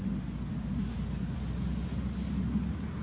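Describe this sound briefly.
A steady, high-pitched insect drone over a low, constant traffic rumble.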